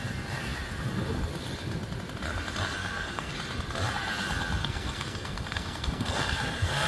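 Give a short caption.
Distant chainsaw cutting into a white oak trunk during felling.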